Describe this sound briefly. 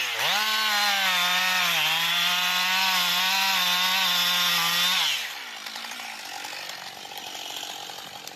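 Husqvarna 560 XP two-stroke chainsaw at full throttle, cutting a felling notch into a standing tree trunk. Its pitch holds steady under load, with brief dips a few times.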